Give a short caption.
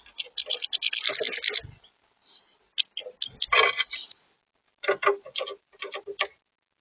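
Goldfinches pecking seed and scratching their feet on a plastic feeder tray close to the microphone.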